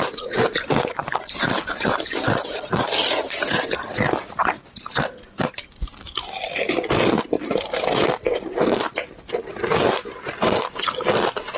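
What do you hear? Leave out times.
Shaved ice being crunched and chewed by mouthfuls close to a clip-on microphone.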